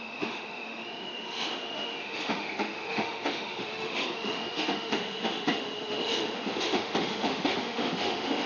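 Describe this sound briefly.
R160 subway train pulling past.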